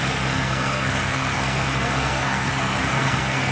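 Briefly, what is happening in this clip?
Engine of a bangka, a Filipino outrigger boat, running at a steady drone while underway, with the rush of water along the hull and outrigger.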